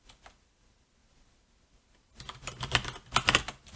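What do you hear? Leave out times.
Typing on a SteelSeries 6Gv2 mechanical keyboard with Cherry MX Black switches.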